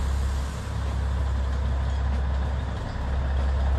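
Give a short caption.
Narrow-gauge diesel locomotive of the Matheran toy train passing close by, its engine giving a steady deep rumble.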